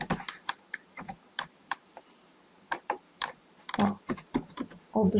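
Typing on a computer keyboard: irregular runs of keystroke clicks, with a pause of about a second midway.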